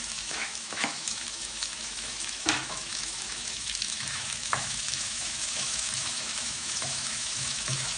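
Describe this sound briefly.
Chopped garlic and onion sautéing in hot oil in a nonstick wok: steady sizzling, with a plastic spatula scraping and tapping the pan as it stirs.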